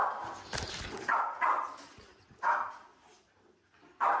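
American bully dog barking in short, sharp barks, irregularly spaced, with a quick run of four near the end. A dull knock about half a second in.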